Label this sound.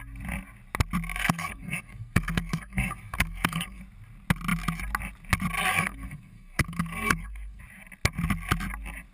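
skis on snow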